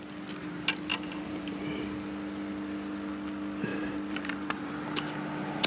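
An engine running steadily at an even pitch, with a few light clicks.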